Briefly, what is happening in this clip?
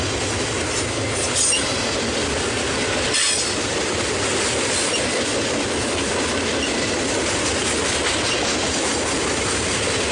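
BNSF double-stack intermodal freight cars rolling past close by: a loud, steady sound of steel wheels running on the rails.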